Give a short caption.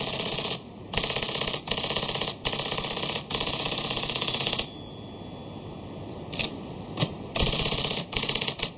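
IBM 1130 console printer, a Selectric typeball I/O Writer, typing a test: long runs of rapid, repeated typeball strikes as it prints rows of the same character, with its print solenoids tripped by hand. The runs of typing stop and start several times, with short pauses between them.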